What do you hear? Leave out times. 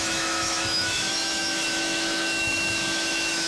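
Metabo HPT 36V MultiVolt brushless 10-inch table saw, running on its 36V battery, ripping a pine 2x4 lengthwise along the fence. A steady motor whine runs over the hiss of the blade cutting wood.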